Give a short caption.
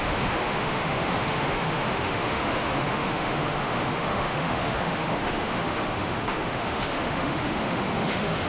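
Rushing stream cascading over rocks, a steady full rush of water.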